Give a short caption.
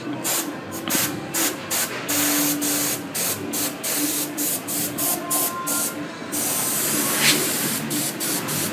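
Airbrush blowing compressed air in many short bursts of hiss as the trigger is pressed and let go over and over.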